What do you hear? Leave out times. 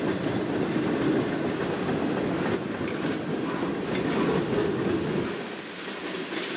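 Mixed freight train of boxcars, covered hoppers and tank cars rolling past, its steel wheels on the rails making a steady noise with repeated clicks over the rail joints.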